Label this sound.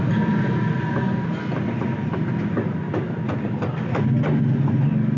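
cleaver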